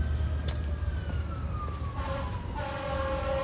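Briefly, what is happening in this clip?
An emergency-vehicle siren wailing, its pitch slowly rising and falling.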